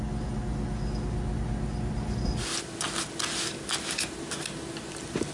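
A steady low hum. Then, about two and a half seconds in, it gives way to a run of short, irregular clicks and crinkles: a muffin's paper case being pawed and handled on a desk.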